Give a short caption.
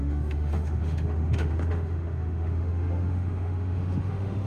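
Caterpillar D6R XL bulldozer's diesel engine running under load while the machine pushes soil.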